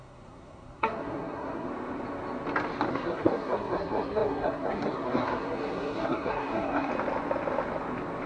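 HP LaserJet 400 M401dn laser printer printing a test page through its newly replaced fuser film. Its motors and gears start suddenly about a second in, run with a steady hum and a string of clicks and ticks as the sheet feeds through, then stop near the end.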